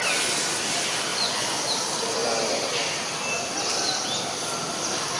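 Tropical forest ambience: a steady high hiss of insects, with short bird chirps and little falling whistles scattered through it.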